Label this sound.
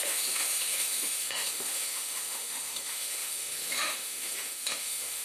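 frying food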